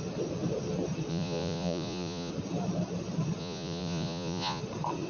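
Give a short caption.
A few faint, scattered clicks and taps as small stones and a plastic glue bottle are handled on cloth, over a steady high-pitched tone and low room noise.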